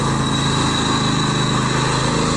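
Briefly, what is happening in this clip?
Engine of a Viking ride-on lawn mower running steadily at low speed.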